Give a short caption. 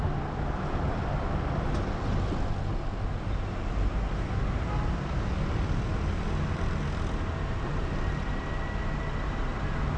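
Road traffic at a city junction, heard from a car standing at a red light: a steady low rumble.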